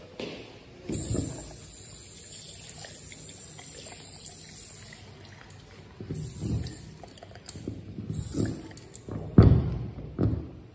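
Tap water running into a sink for a few seconds, then in short bursts, with knocks and bumps of handling; the loudest knock comes about nine and a half seconds in.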